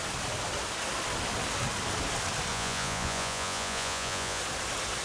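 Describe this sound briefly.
Steady, even rushing of water, with no breaks or separate strokes.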